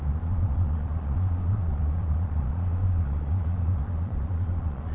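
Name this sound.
bell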